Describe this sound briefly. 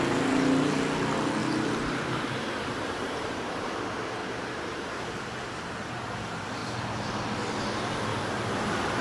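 Downtown city street traffic: a steady wash of car engines and tyre noise.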